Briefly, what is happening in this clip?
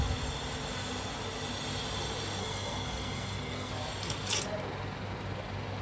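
Pliers and small metal clock parts being handled.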